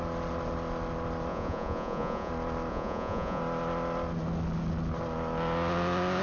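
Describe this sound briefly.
Suzuki GSX-S1000's inline-four engine running through an aftermarket Firetong Willy Made exhaust while riding at a steady cruise.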